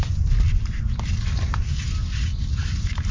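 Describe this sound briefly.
Light clicks and taps of small metal pump parts handled by gloved hands at an opened diaphragm pump head, over a steady low rumble.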